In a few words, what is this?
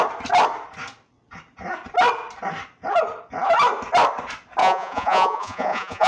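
dog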